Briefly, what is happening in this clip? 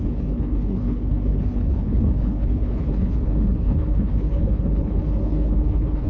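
Alexander Dennis Dart SLF bus engine with its Allison 2100 five-speed automatic gearbox, heard from inside the passenger saloon, running steadily while the bus is under way.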